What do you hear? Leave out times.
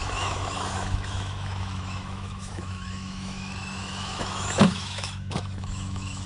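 Brushed electric motor of a 1/16-scale RC monster truck on a 3S LiPo whining up and down through repeated fast runs, with the pitch rising as it speeds up, over a low steady hum.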